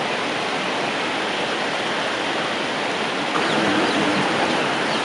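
Steady rainfall, an even hiss that holds without a break.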